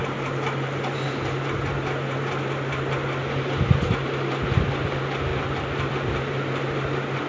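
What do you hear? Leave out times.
Steady low mechanical hum with an even rush of air noise, like a running fan.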